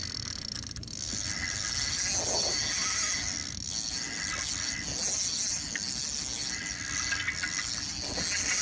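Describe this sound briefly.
Daiwa spinning reel whirring in uneven spells as a hooked bass is reeled in, a high buzzing that swells and fades.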